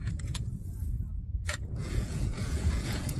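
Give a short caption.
Hand-cranked ice auger boring through ice, its blades scraping and grinding steadily as the handle turns, with two short pauses in the cranking.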